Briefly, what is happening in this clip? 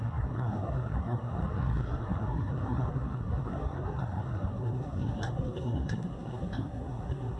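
Interior running noise of an AREX 1000 series electric train at speed.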